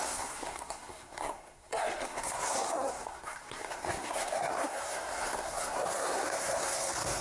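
Fabric carry bag rustling and plastic wrapping crinkling as a tripod is handled, in irregular bursts with a brief lull about one and a half seconds in.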